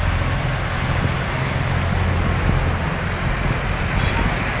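Street traffic passing close by: the low, steady rumble of a nearby vehicle engine running at low revs, with passing jeepneys and vans.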